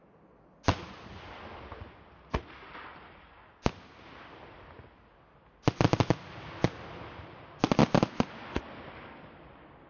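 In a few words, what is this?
fireworks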